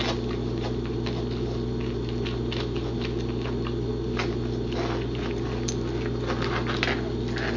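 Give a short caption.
Pembroke Welsh Corgi chewing and gnawing a dehydrated buffalo tripe strip: irregular clicks and crunches in bunches, with quieter stretches between, over a steady low hum.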